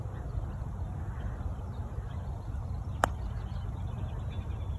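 A putter strikes a golf ball once with a single short, sharp click about three seconds in, over a steady low rumble.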